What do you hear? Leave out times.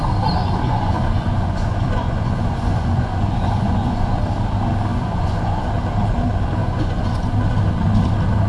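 Warehouse store ambience: a steady low mechanical hum under indistinct shopper chatter.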